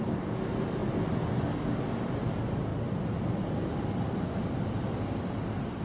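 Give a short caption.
Steady low rushing background noise with no distinct events.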